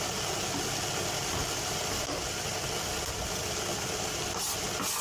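Chef's knife chopping a bar of dark chocolate on a wooden cutting board: a few scattered sharp knocks, the loudest about one and a half seconds in and a small cluster near the end, over a faint steady hiss.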